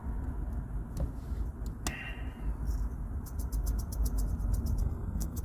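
Plastic squeeze bottle of sauce being squeezed over chicken burgers, sputtering and spitting. It makes a short squeak, then quick runs of small clicks as air and sauce squirt from the nozzle.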